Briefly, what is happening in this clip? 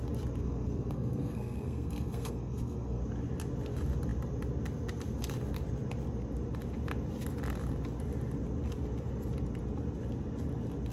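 Steady low hum, with a few faint clicks of plastic as an IV piggyback bag, its medication vial and a spike set are handled and twisted together.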